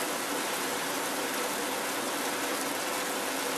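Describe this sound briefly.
Steady, even hissing noise, like rain or rushing water, with a few faint steady tones underneath; it holds one level throughout and begins and ends abruptly at edit cuts.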